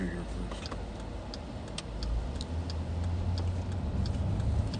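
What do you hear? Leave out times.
Car engine and road noise heard from inside the cabin while driving.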